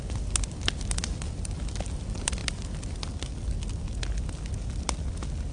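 Wood campfire burning: a steady low rumble of the flames with frequent sharp crackles and pops from the burning logs, bunched in a quick cluster about a second in.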